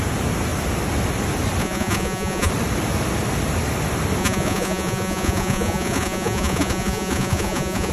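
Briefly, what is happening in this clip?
Whitewater rapids rushing over rock ledges.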